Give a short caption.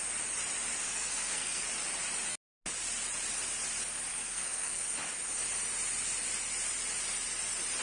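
Steady, loud hiss of compressed-air painting equipment in a shipyard, with the portable air compressor and paint-spraying pump running.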